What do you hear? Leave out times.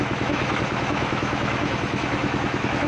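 Engine-driven circular saw of a mobile sawmill running steadily while logs are ripped into battens, the engine's hum under the noise of the blade.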